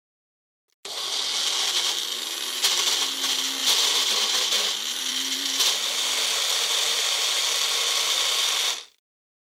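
Magic Bullet blender motor running, blending frozen blueberries with sugar, cornstarch and water into a sauce. It starts about half a second in, its pitch swoops up a few times, and it cuts off suddenly near the end.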